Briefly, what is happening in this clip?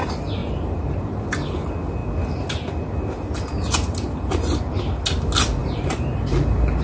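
Eating at a table: scattered small clicks and taps of a spoon against plates and food being handled and chewed.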